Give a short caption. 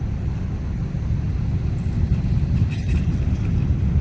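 Diesel engine of a road-rail vehicle running with a steady low rumble while it moves a Light Rail work train along the track.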